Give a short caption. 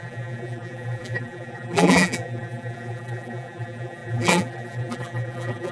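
Scattered kitchen clatter: irregular knocks and clinks of dishes, utensils and containers being handled on a counter.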